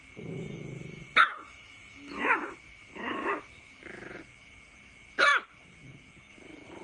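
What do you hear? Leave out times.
A puppy barking at an adult dog: a few sharp, high yips that are the loudest sounds, with lower, rougher growl-like barks between them.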